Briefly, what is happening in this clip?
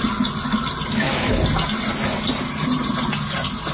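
Kitchen tap running steadily into the sink, filling it with dish water, with a couple of soft knocks.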